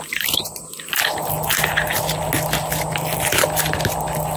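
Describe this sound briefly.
Soft clay pieces being popped out of a silicone honeycomb mold and squeezed between the fingers: irregular sharp clicks and crackles.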